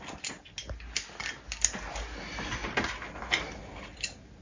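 Small steel screws clicking faintly and irregularly against a cycloidal drive's steel flange as they are set into its bolt holes, a few light metallic ticks a second.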